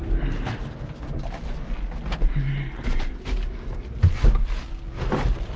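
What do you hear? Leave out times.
Handling noises and knocks with a low rumble of wind and surroundings.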